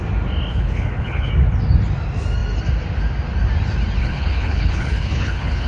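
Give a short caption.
Outdoor ambience: a steady low rumble with faint bird chirps above it.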